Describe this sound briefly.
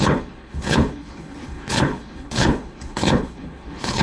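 Kitchen knife slicing a red onion on a wooden cutting board, each cut ending in a sharp knock of the blade on the board.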